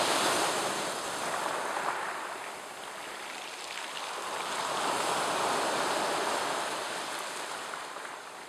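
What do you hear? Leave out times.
Sea waves breaking and washing up over a beach of rounded dark cobblestones.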